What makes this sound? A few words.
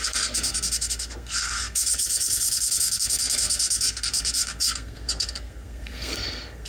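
marker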